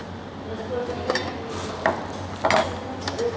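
A few light clicks and taps of hard plastic and metal as the detachable holder on a Mahlkonig X54 coffee grinder is handled and fitted, about five scattered knocks.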